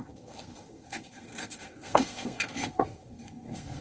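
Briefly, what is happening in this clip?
A guava being sliced against the upright blade of a bonti, a floor-mounted curved kitchen blade: soft, irregular scraping and crunching cuts.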